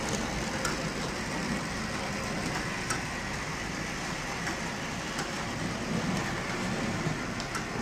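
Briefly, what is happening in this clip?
Model streetcars running on a tram layout: a steady motor whir, with scattered sharp clicks as the wheels cross rail joints and points.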